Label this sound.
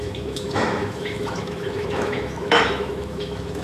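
cooking pot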